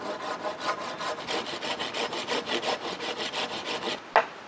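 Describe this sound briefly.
A small hand saw rasps back and forth through a green sapling pole.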